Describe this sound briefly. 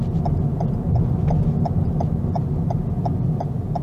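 Car cabin with low road and engine rumble.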